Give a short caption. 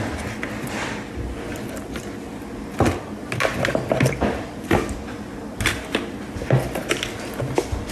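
Marinated raw chicken pieces being picked out of a plastic bowl by hand and set down on a metal baking sheet: irregular wet squelches and light taps, a few of them sharper.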